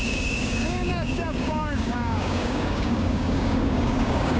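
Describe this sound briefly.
Double-stack intermodal freight cars rolling past close by.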